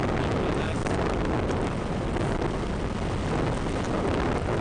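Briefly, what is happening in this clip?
Heavy, steady wind buffeting on the microphone of a Xiaomi Yi 2K action camera travelling at road speed, a loud low rumble mixed with the noise of the moving vehicle.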